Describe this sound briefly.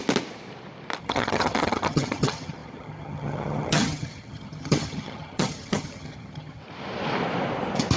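Fireworks display: aerial shells bursting in sharp bangs, often several in quick succession, with crackling between them.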